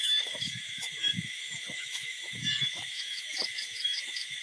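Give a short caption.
Night chorus of crickets and other insects trilling steadily and high-pitched, with soft low thumps and rustles at irregular moments over it.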